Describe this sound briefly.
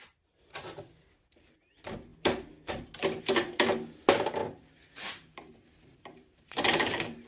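Copper winding wire being pulled off a small transformer coil by hand, in irregular pulls: scraping and rattling against the coil and the screwdriver through it.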